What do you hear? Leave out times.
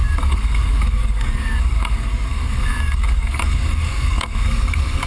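Wind rushing and buffeting over the microphone of a hang glider in flight: a loud, steady low rumble. Faint short beeps come and go throughout, from the variometer on the control frame.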